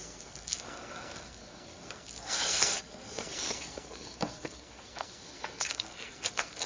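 A person eating mutton karahi and rice by hand: fingers mixing rice on the plate, then chewing with wet mouth clicks and smacks. A brief rushing noise about two seconds in is the loudest moment.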